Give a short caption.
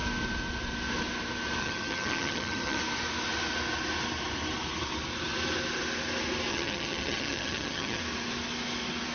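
Electric blower motor running steadily with a constant hum and whine, forcing roaster exhaust through ducting into a bubbling water tank.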